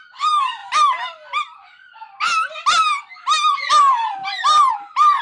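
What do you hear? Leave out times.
Chihuahuas howling in response to a fire whistle.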